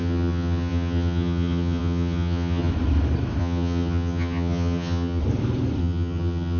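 Steady low mechanical rumble with an even hum, and a few light clicks about four and a half to five seconds in.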